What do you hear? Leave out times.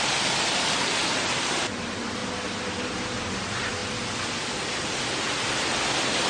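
Artificial rock waterfall pouring into a small garden pond.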